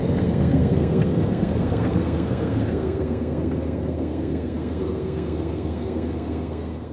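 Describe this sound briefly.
A tram running along the track.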